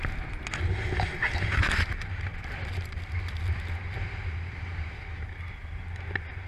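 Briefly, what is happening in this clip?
Wind buffeting the action camera's microphone during a ski descent over snow, a low rumbling noise with the hiss of skis and occasional sharp clicks.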